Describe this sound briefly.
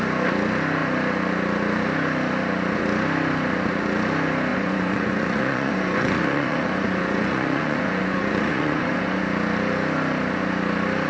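Pressure washer's small engine running steadily at a constant speed.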